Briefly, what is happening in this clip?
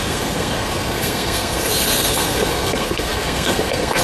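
Camp gear being handled and packed outdoors.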